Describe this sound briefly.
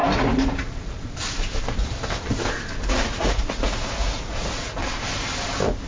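Inflatable vinyl children's surfboard squeezed to push the air out.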